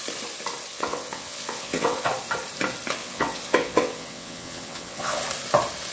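Chopped onion, green onion and pimenta-de-cheiro peppers sizzling as they fry in hot oil in an aluminium pot. A metal spoon clinks and scrapes against the pot as they are stirred, and the sizzle grows louder about five seconds in.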